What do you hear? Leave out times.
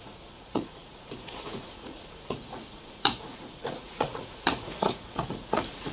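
Scattered light taps, scratches and rustling of fiberglass cloth being pressed and smoothed by hand along the inside of a plywood trimaran float.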